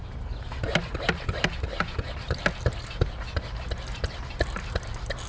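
Diluted Zep siding cleaner sprayed from a wand onto painted wood siding, the liquid spattering and dripping onto bricks below as a run of irregular sharp ticks that starts about half a second in, over a steady low hum.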